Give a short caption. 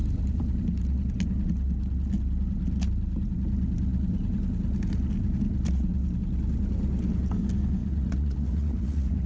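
Skiff's outboard motor running at a steady low drone.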